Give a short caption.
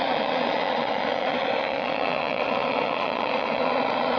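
Electric hydraulic pump of a radio-controlled Liebherr 970 excavator model whining steadily as the boom and log grapple work, its pitch sliding up and down several times as the load changes.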